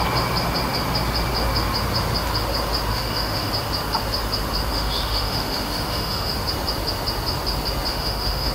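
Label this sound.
insect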